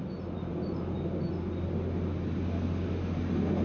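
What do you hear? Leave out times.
Irish Rail 29000 class diesel multiple unit arriving at a station.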